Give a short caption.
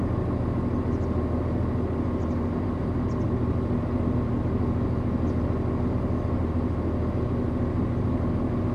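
Class 172 Turbostar diesel multiple unit arriving at a platform, its diesel engines giving a steady hum.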